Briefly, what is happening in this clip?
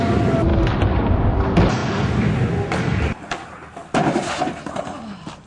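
Skateboard wheels rolling and trucks grinding along ledges, broken by sharp clacks of the board popping and landing.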